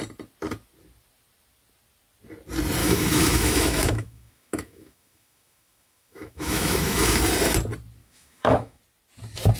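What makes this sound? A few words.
chainsaw file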